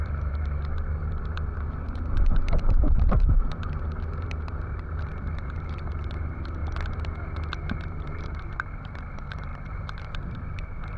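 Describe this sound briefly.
A fishing boat's engine running steadily in rough seas.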